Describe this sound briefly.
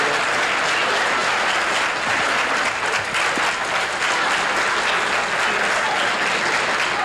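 Crowd applauding, a dense, steady clatter of many hands clapping.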